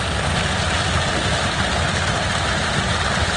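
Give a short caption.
A partly frozen brook running.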